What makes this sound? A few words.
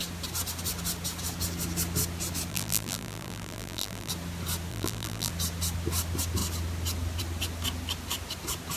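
paintbrush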